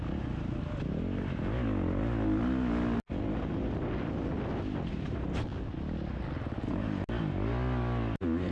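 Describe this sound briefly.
Off-road motorcycle engine running hard and revving up and down as the throttle is opened and eased over a rough cross-country course, with a few brief drops in the sound.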